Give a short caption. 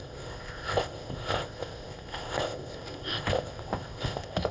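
Hoof knife paring the sole and frog of a Shire horse's rear hoof: a run of short scraping cuts and sharp clicks.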